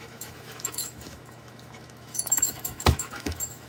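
A pet dog panting softly. A short run of clicks and knocks comes about two and a half seconds in, with one sharp knock just after three seconds, the loudest sound here.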